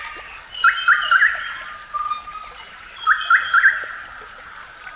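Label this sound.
songbird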